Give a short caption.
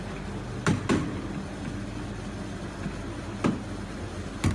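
Espresso-bar work sounds at a La Cimbali M39 espresso machine.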